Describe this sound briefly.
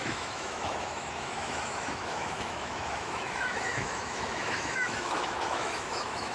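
Radio-controlled 2WD buggies racing round a track: a steady mechanical noise with a few brief rising whines now and then as the cars accelerate.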